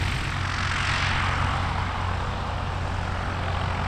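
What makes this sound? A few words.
light aircraft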